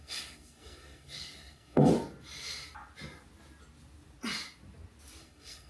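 A single loud thud about one and a half seconds in, from a 100-pound kettlebell hitting the concrete floor, followed by a couple of lighter knocks. Hard breathing runs throughout, one sharp breath about every second, with the swings.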